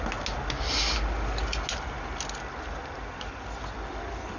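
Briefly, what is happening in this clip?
Small clicks and light rustling from hands handling screws, a thin cardboard motor plate and the plastic chassis of an RC truck.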